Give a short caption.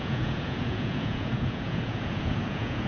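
A creek in flood: fast muddy floodwater rushing in a loud, steady torrent.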